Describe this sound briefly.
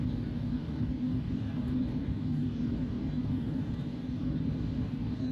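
Steady rumble inside the upper-deck cabin of a Boeing 747-8 taxiing, its four GEnx engines running near idle, with a constant low hum over the noise.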